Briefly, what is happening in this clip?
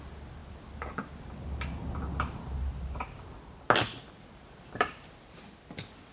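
Plastic car door trim being pressed and screwed back into place.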